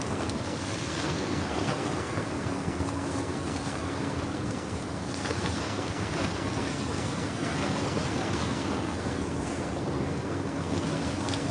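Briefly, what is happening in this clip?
Small waves washing against a rocky shoreline, with wind buffeting the microphone and the steady drone of a motorboat's engine out on the water.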